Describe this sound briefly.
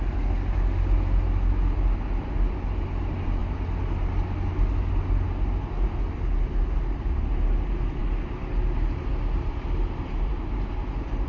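Deep, steady low rumble of a large container ship under way at close range, with a harbour tug running alongside its hull.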